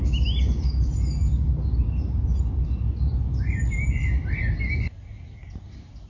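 Small birds chirping and singing over a steady low wind rumble on the microphone. The sound drops away abruptly about five seconds in, leaving a much quieter background.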